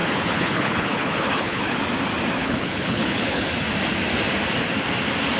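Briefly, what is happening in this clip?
Freight train of open wagons behind an electric locomotive rolling past at close range, its wheels clattering on the rails.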